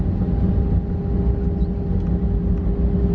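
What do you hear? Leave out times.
Airbus A320 rolling out on the ground after landing, heard from inside the cabin over the wing with the ground spoilers raised. Its CFM56 engines hum steadily with a few held tones over a continuous low rumble from the wheels on the pavement.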